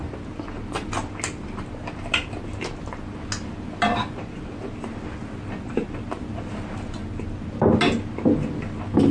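Close-miked eating sounds: scattered light clicks of a fork against a plate and smacks of chewing, with a louder cluster of knocks and clinks about seven and a half seconds in.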